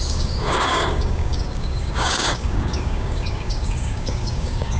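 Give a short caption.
Birds chirping and calling.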